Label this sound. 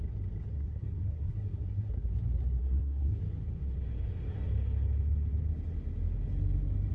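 bus engine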